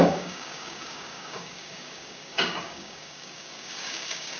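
A hot pan of salmon in stock sizzling and bubbling, just off high heat. Two knocks sound over it, about two and a half seconds apart; the first is loud and rings briefly.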